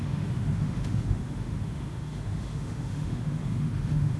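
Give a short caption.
Steady low rumble of a moving car's engine and tyres on the road, heard from inside the cabin.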